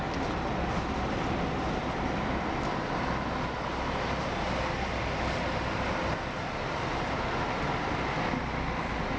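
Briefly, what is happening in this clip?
Diesel engine of a Marcopolo Paradiso G7 1800DD double-decker coach on a Mercedes-Benz O-500RSD 2441 chassis, running as the bus pulls slowly past at low speed, a steady low drone.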